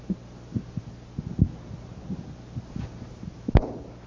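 Steady low hum with irregular soft thumps and knocks as the lecturer moves about with a long pointer: a sharper knock about one and a half seconds in, and the loudest one near the end as he walks off towards the board.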